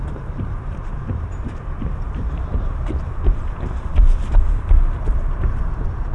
Wetlands area and elevated boardwalk, Heritage Park Trail, Smyrna, GA, USA - Traversing the boardwalk
Crossing over the wooden boardwalk at the Heritage Park Trail. Footsteps on wooden planks can be heard throughout. The zipper on my sweatshirt jangled during the walk and got picked up on the recording. A few breaths can also be heard, but I did what I could to keep myself out of the recording.
[Tascam Dr-100mkiii w/ Roland CS-10EM binaural microphones/earbuds]